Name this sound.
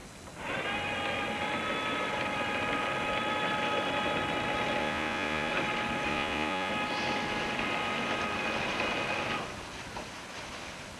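boat horn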